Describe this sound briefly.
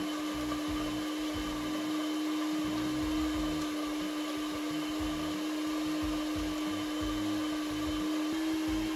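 Personal bullet-style blender running steadily, its cup pressed down on the motor base while it blends a thick smoothie.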